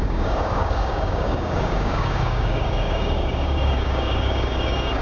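Wind rushing over the microphone of a moving motorcycle, over the bike's low engine rumble. About halfway through, a long steady high tone, like a horn, sounds for roughly two and a half seconds.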